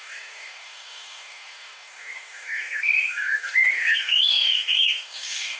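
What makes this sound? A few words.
birds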